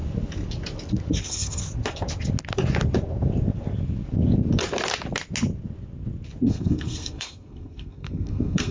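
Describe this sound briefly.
African grey parrot's beak biting and working at the plastic screw cap of a water bottle.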